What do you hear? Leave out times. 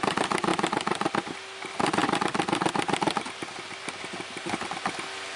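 Handling noise from a handheld camcorder being shaken and moved about: rubbing, knocks and rattles picked up by its own microphone, over a steady low hum.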